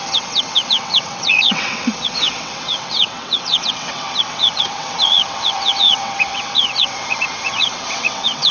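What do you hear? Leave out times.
A brood of young chicks and a duckling peeping.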